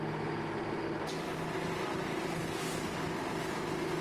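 Tour boat's engine running at a steady cruising drone, with water rushing past the hull. About a second in, a louder hiss of water and wind comes in.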